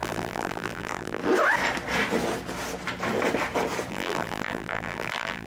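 Fabric carrying case being handled and zipped closed: cloth rubbing with several short zipper pulls and a couple of light knocks.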